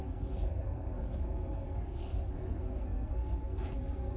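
Room tone: a steady low rumble, with a few faint brief rustles.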